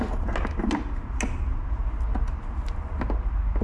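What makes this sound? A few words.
pliers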